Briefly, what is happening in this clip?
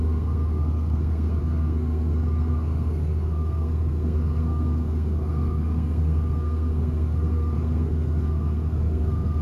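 Steady cabin drone of a Bombardier CRJ-900 in flight, heard from a window seat: its rear-mounted GE CF34 turbofans and the rush of air over the fuselage, heaviest in the low end. Faint tones ride above it, pulsing on and off regularly.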